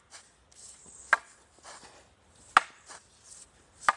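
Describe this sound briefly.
Two long wooden staffs clacking against each other in a paired staff drill.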